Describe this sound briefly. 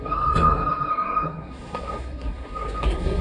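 Kone Monospace lift.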